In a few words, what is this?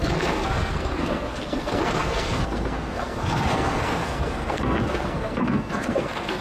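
kayak paddle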